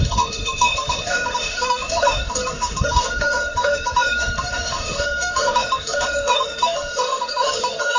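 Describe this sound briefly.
Cowbells on grazing cattle clanking continuously, several bells of different pitches ringing over one another.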